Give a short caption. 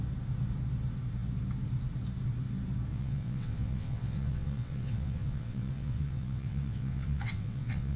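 Scattered light clicks and clinks of small threaded brass pipe fittings and a roll of Teflon tape being handled and screwed together by hand, over a steady low hum.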